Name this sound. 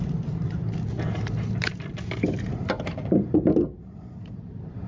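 fish handling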